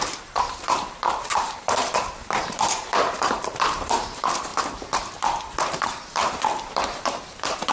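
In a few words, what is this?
horse hooves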